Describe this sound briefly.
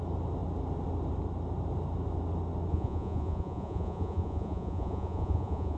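Steady cabin noise of a De Havilland Dash 8 Q400 turboprop airliner in flight: an even, deep drone from its two propeller engines under a rushing hiss.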